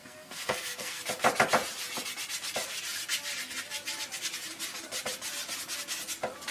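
A paintbrush scrubbing and blending oil paint on a stretched canvas in rapid, repeated short strokes, giving a scratchy rubbing sound. It starts about half a second in and is loudest early on.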